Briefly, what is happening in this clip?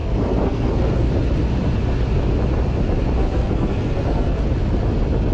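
A vehicle driving on a dirt road: a steady low rumble of engine and road noise, with wind buffeting the microphone.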